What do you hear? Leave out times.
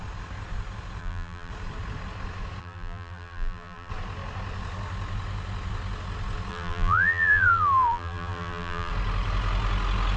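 Diesel engine idling steadily.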